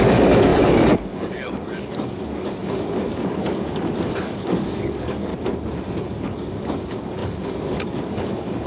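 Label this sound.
train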